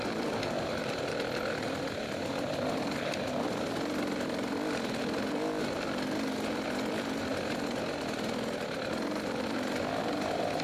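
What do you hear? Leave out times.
KTM 300XC two-stroke enduro bike's engine running under load on a wooded single-track trail, its revs rising and falling with the throttle. A few sharp knocks come through as the bike goes over bumps.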